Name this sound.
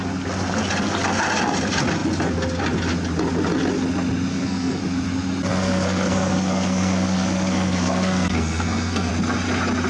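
engine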